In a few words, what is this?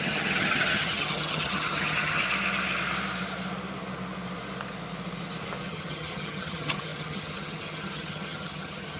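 engine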